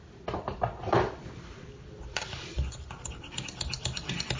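A few sharp clicks about a second in. Then a thin metal stirrer scrapes and ticks quickly against a small stainless-steel pot as pink oxide colouring is stirred into a thick hand cream.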